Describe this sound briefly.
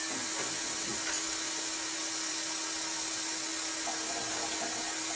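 Homemade pneumatic ventilator running: a steady mechanical hum.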